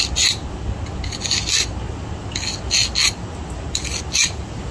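Flat hand file drawn across the edge of a steel open-end wrench in about eight short, uneven rasping strokes, the loudest near the end. The freshly cleaned file is biting into the metal and cutting.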